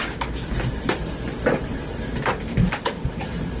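A scattered run of light knocks and clicks, about seven in four seconds at an uneven pace, with no steady sound between them.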